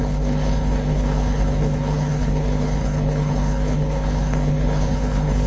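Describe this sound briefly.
Steady electrical hum with several overtones and a thin high whine above it, unchanging throughout.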